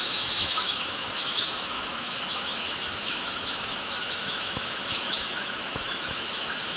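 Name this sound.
bird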